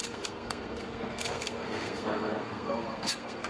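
A steady low mechanical hum from running machinery, with many scattered sharp clicks and faint murmured voices over it.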